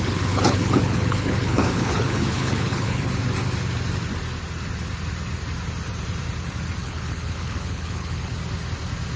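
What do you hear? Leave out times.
Heavy diesel engine of earthmoving machinery running under load with a steady low drone.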